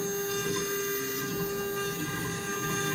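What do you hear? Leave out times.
CNC router spindle running with an end mill cutting a wooden workpiece turned on a rotary axis: a steady machine whine over the rasp of the cut.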